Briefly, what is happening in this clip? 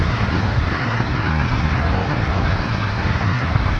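Steady, unchanging rush of airflow mixed with the Cessna 140A's engine and propeller, picked up by a camera on the wing in flight.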